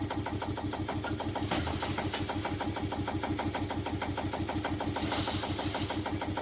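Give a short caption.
Jung narrow-gauge diesel field-railway locomotive idling with an even beat. Over it come about five sharp metal clanks from the steel tipping wagons being unlatched and tipped, and later a softer rush of sand sliding out of them.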